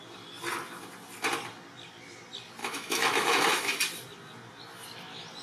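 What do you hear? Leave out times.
Macaques scrambling on a corrugated metal roof: two short knocks.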